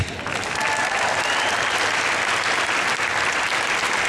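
Audience applauding. The clapping picks up about half a second in and holds steady.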